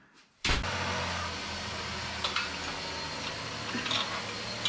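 A steady low mechanical hum that starts suddenly with a thump under a second in, with a few light clicks over it.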